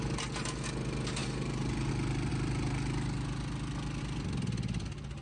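Westinghouse iGen4500 inverter generator running steadily, with a few sharp clicks between half a second and a second in. About four seconds in it is shut off by its remote key fob, and its engine note drops and dies away, leaving a lower, steadier engine hum.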